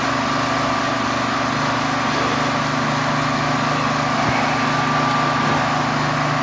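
A steady mechanical hum with a faint high whine, unchanging throughout.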